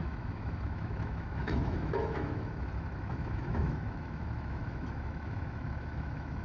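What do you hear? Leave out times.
Mack LEU side-load garbage truck's engine running, with sharp clanks and knocks as the New Way Sidewinder arm dumps a cart and sets it back down.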